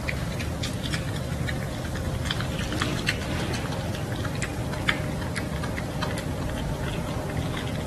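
Pit bull chewing a raw bull pizzle: irregular clicks and smacks of teeth and jaws working the meat, with one sharper click about five seconds in, over a faint low steady hum.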